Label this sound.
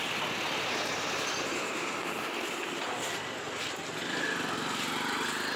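auto-rickshaw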